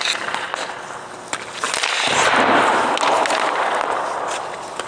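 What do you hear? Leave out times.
A hockey drill on an ice rink: a shooter fires puck after puck at a goaltender.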